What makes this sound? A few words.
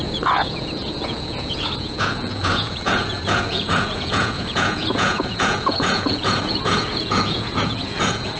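chicken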